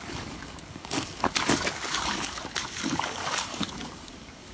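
A hooked coho salmon splashing and thrashing in shallow river water as it is drawn in to the bank, in irregular splashes, most of them between about one and four seconds in.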